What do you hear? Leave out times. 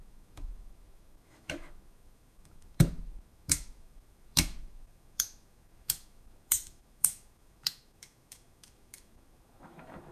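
Lego Technic beams and bricks pressed and snapped together by hand.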